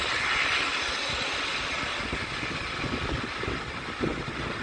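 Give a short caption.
Water-balanced cliff railway (funicular) running: a steady rushing noise of its cars and cables on the rails.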